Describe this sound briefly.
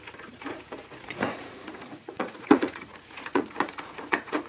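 Phillips screwdriver turning out a screw in a plastic UPS case: faint, irregular clicks and scrapes of the driver tip and gloved hands, with a few sharper ticks.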